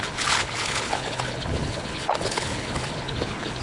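Light rustling and scattered clicks of scrap copper wire pieces being handled and dropped into a graphite crucible, with one sharper click about two seconds in.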